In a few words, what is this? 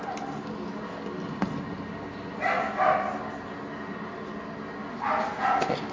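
dog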